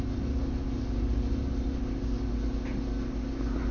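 A steady low hum, with a couple of faint small clicks near the end.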